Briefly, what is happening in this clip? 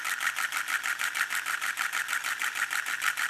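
LEGO Technic V-twin model engine running, its plastic pistons and crank making a fast, even clatter.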